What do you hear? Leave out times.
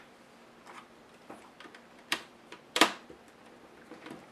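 Irregular clicks, taps and small knocks of laptop parts being handled: the motherboard, cables and connectors shifted in the hard plastic base of a Compaq CQ70 laptop, with a few sharper knocks among them.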